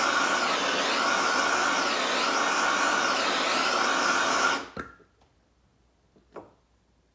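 Handheld gas blow torch burning with a steady hissing flame while heating a seized carburetor body, then cut off abruptly about four and a half seconds in. A couple of faint clicks follow.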